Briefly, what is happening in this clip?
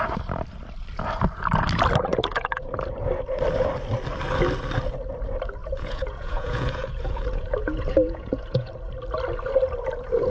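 Sea water splashing and sloshing around a camera at the water's surface as men wade chest-deep, with men's voices.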